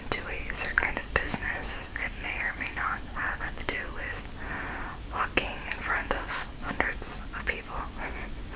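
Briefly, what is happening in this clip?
A woman whispering: a steady stream of whispered talk, with sharp hissing s-sounds.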